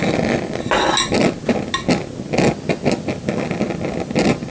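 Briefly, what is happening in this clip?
Unlit gas hissing steadily out of an Optimus Polaris Optifuel stove's burner, with a match burning inside it that fails to light the gas.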